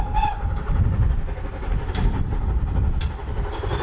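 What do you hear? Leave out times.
Steam locomotive working a train, a heavy low rumble with wind on the microphone.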